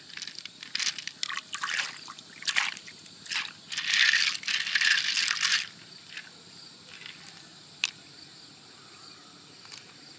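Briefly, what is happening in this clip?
Hands stirring a shell heaped with wet pearls: the pearls click and rattle against each other and the shell with a wet squish.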